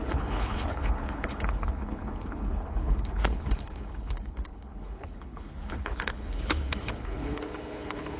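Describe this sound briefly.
Car heard from inside the cabin while driving: a steady low road and engine rumble, with the engine note rising a few times. Scattered light clicks and rattles come through over the top.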